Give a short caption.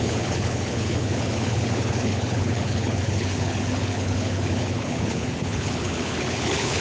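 Steady low drone of ship engines from a passenger ship docking with a tugboat, over harbour water.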